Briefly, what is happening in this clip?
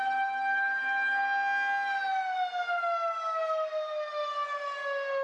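Federal Signal 2001-130 electromechanical outdoor warning siren sounding the Attack signal.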